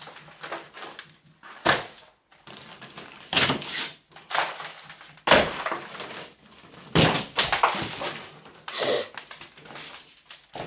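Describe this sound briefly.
Plasterboard being ripped off a ceiling by hand: irregular cracking and crumbling of gypsum board, with sharp knocks and thuds as pieces break away and drop.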